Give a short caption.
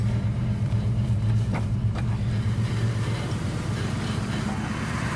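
1991 Ford Mustang GT's 5.0-litre V8 idling steadily, with a few light clicks over it.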